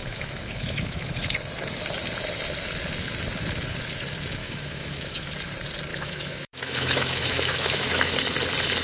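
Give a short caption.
Whole marinated quails frying in hot oil in a steel wok: a steady sizzle with many small crackles and spits.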